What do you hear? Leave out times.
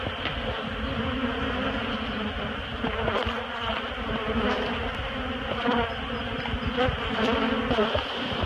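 A large mass of honeybees buzzing steadily around exposed honeycomb from a colony living in a wooden bird house.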